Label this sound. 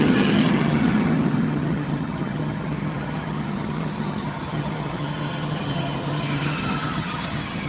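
aircraft tug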